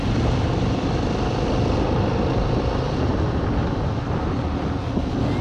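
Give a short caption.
Yamaha XT600's single-cylinder four-stroke engine running steadily under way, mixed with wind rush on the camera.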